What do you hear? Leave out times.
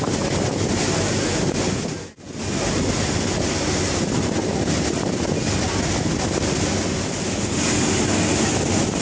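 Wind buffeting the microphone on the open deck of a moving passenger ferry, over the steady hum of its engines and water rushing past the hull.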